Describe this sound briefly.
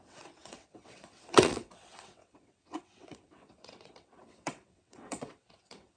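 Cardboard and plastic toy packaging being opened with scissors.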